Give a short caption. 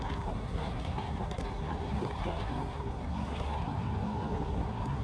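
Steady rush of river water flowing past, heard close at the water's surface, with a few faint ticks.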